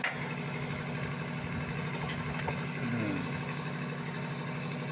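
Steady low drone of machinery running, like an engine idling, with a single sharp click about a quarter of a second in.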